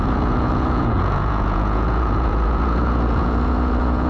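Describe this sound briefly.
500 mini sprint's engine running hard at racing speed, heard onboard over a heavy low rumble.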